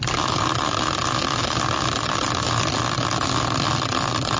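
A click, then a prize wheel spinning on its stand with a steady mechanical whirring.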